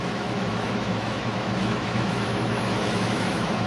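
Steady loud hiss with a low hum underneath, the background noise of a lab recording of a mouse in its cage played back during a talk; it cuts off abruptly at the very end.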